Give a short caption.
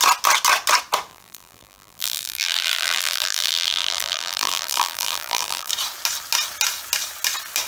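Fork beating eggs in a glass bowl: rapid, regular clicking, broken by two brief pauses.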